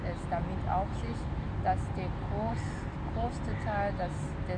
Str. des 17. Juni, Berlin, Deutschland - Lesegruppedololn XI Teil 1
The reading group "Lesegruppedololn" reads texts dealing with colonialism and its consequences in public space. The places where the group reads are places of colonial heritage in Berlin. The text from the book "Myths, Masks and Themes" by Peggy Pieshe was read at the monument of Frederick I and Sophie Charlotte, who stands in colonial politics and the slave trade next to a 3-lane road.